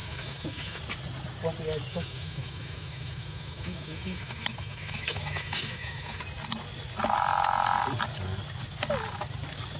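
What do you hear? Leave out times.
A steady, high-pitched insect chorus drones without a break, with faint clicks and rustles here and there.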